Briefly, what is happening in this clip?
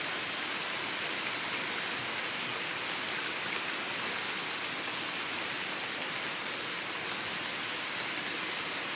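Steady rain falling, an even hiss with a few scattered drop taps.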